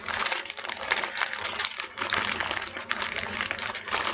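Small plastic baggie of nail-art decorations crinkling and rustling as it is handled, with many light clicks throughout.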